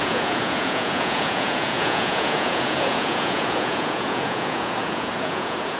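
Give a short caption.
Rough sea surf breaking and washing up a sandy beach.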